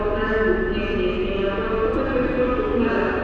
Towarowa, Leszno, Polska - Passage under Train Station Platform
A passage under Train Station Platform. Recorded with Sound Devices MixPre 6-II and Lom Usi Pro.
województwo wielkopolskie, Polska, September 2021